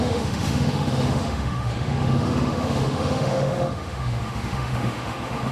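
Royal Enfield Bullet's single-cylinder engine running at low revs with a quick, even pulsing beat as the motorcycle rolls slowly past. The beat dips briefly about four seconds in, then comes back louder.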